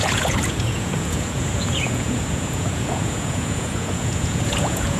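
Water sloshing and lapping around a man wading chest-deep, with a few small splashes near the start and again near the end, over a steady thin high-pitched whine.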